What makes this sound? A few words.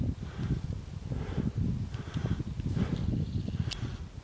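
wind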